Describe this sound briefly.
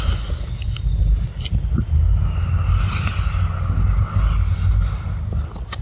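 Forest ambience of insects.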